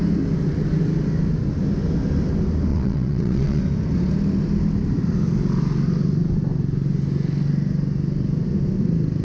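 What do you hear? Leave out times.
Motorcycle engine running steadily while riding in traffic, with road and wind noise and other cars and motorcycles passing close by.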